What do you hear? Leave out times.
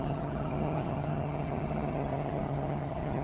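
Elevated electric metro train heard from inside the car: a steady rumble of wheels on rail, with a motor whine sliding slowly down in pitch.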